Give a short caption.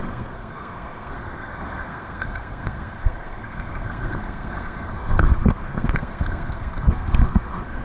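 Spinning reel being cranked to retrieve line.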